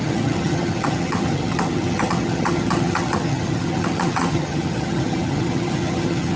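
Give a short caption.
Light tapping in quick clusters as a ball of wet flour dough is dabbed against a hot nonstick frying pan to build up a lumpia wrapper, over a steady low mechanical hum.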